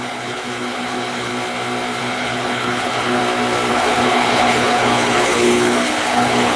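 Ink circulation pump of a Freejet 330TX printer running, a steady mechanical hum with a faint regular pulse, growing gradually louder.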